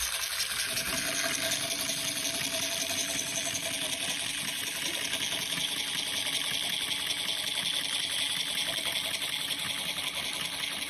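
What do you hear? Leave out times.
Motor-driven model oil pumpjack desk toy running fast: a small electric motor whining steadily under a rapid, even clatter from its crank and linkage.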